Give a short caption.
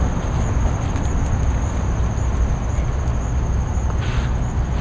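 Crickets chirring in a steady, evenly pulsing high trill over a low steady rumble, with a few faint rustles as the dog moves through the garden plants.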